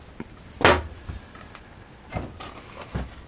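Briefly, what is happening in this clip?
Handling sounds from a plastic ruler and acetate template being moved around a foam surfboard blank: scattered rustles and light knocks.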